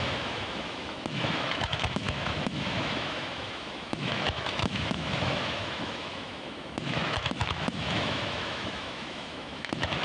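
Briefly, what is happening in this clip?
Aerial fireworks display: a rapid, dense barrage of shell bursts and sharp crackling.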